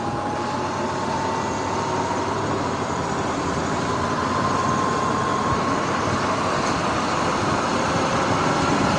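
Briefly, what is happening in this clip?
Sur-Ron X electric dirt bike under way: the electric motor and belt drive whining.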